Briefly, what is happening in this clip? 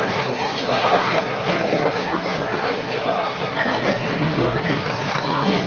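A pack of foxhounds squabbling over food, a dense unbroken chorus of many overlapping whines and yelps.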